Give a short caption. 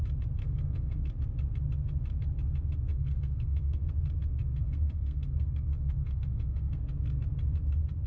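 Steady low rumble inside the cab of an electric locomotive hauling a freight train on the move.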